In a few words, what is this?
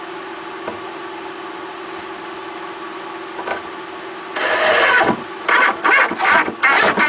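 ceiling fan brace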